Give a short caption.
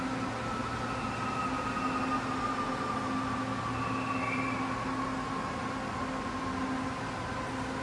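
Hyundai Rotem LRT-2 electric train slowing to a stop at the platform, its motor whine falling slowly in pitch over steady running noise, with a low hum cutting in and out.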